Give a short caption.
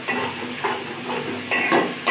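Lentil dumplings frying in oil in a pan.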